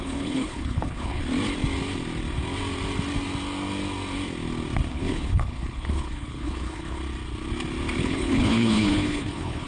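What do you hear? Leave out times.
2008 Husqvarna TXC 450 single-cylinder four-stroke dirt bike engine, heard close up, revving up and falling back over and over as it is ridden along a rough dirt trail. A few sharp knocks and clatter from the bike over bumps.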